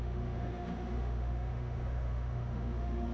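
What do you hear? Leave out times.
Cat 301.7 CR mini excavator's diesel engine running steadily while digging, heard from the operator's seat, with a steady whine over the engine hum.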